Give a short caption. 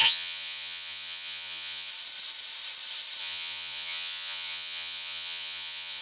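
A small handheld trim router trimming along a guitar neck's fretboard edge.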